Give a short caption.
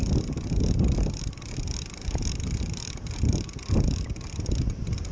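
Wind buffeting the microphone in uneven gusts, over a steady hiss of surf breaking on rocks.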